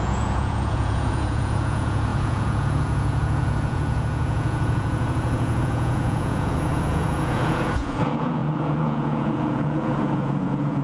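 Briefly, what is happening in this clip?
Semi truck's diesel engine running, heard from inside the cab.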